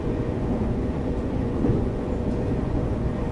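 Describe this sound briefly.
Taiwan Railways EMU800 electric commuter train heard from inside the car while running at speed: a steady rumble of wheels on rail under a constant hum, with scattered clicks.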